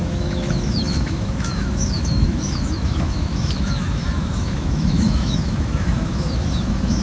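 Small birds chirping in many quick, short, high calls over a steady low rumble.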